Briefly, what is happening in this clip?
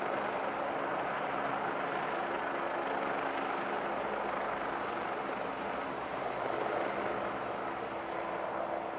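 Helicopter flying low overhead.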